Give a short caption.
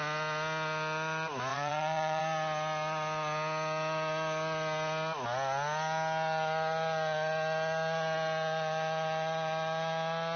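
Stihl MS 250 two-stroke chainsaw sawing into a teak trunk.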